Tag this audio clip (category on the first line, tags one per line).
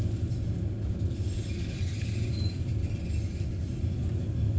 Soundscapes > Urban
chatter
announcement
urbanlandscape
metro
publictransport
train
city
zoo
newcastle